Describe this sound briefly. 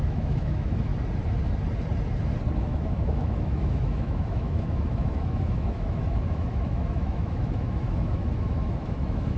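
Steady road and engine rumble inside the cab of a 2001 Ford E-350 camper van on the move.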